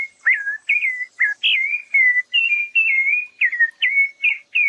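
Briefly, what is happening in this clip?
Rufous-bellied thrush (sabiá-laranjeira) singing.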